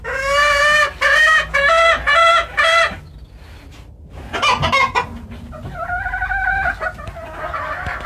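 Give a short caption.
A flock of brown Leghorn chickens calling and clucking, with roosters crowing.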